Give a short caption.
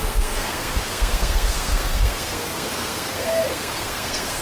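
Outdoor ambience.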